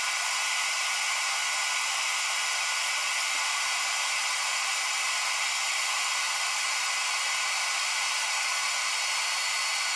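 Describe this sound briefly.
Shop vac running steadily, sucking debris out of a dryer vent duct through its hose.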